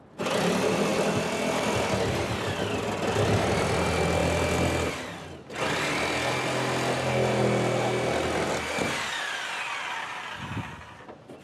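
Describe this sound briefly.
Oscillating multi-tool cutting through half-inch cement board. It runs loudly in three long stretches.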